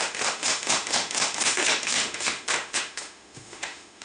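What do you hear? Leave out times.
Tarot deck being shuffled in the hand.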